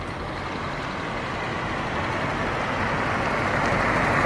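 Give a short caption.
A motor vehicle driving past on the road.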